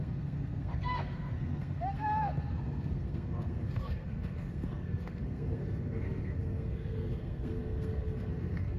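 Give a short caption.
Football players shouting and calling to each other during play, over a steady low rumble.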